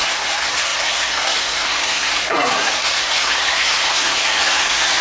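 Steady hiss of steam and bubbling wort in a brewhouse, with one short clunk about two and a half seconds in.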